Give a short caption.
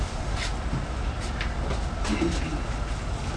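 Steady low tram rumble heard from inside a tram's cab, with a few light clicks spread through it.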